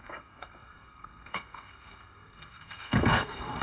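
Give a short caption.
Cardboard packaging of a trading-card tin being opened by hand: irregular bursts of tearing, scraping and rustling card, with crinkling as the foil card packs and metal tin are handled.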